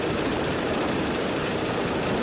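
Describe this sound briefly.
DL2 motor draisine running along the rails: loud, steady mechanical noise of its engine and steel wheels on the track.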